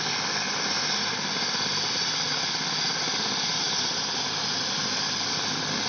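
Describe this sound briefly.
Helicopter running steadily on the ground, not yet lifting off: a continuous loud engine and rotor noise with a faint steady whine.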